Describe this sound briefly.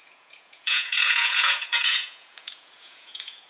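Sticks of chalk clattering in short bursts as they are set down and shuffled on a plastic tray.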